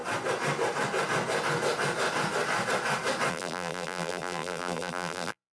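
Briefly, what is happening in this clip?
Hand saw cutting a small wooden block: a few slow, uneven strokes as the cut is started.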